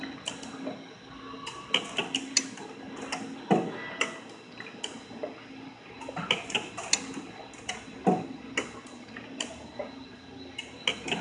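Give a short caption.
HTC20 CNC spring coiler with its looping station running a repeating cycle: a steady hum under clusters of quick mechanical clicks and clacks from the tooling.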